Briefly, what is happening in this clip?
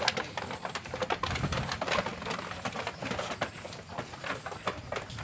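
Sheep hooves clattering and shuffling on a slatted wooden pen floor: many irregular knocks and taps as the animals move about.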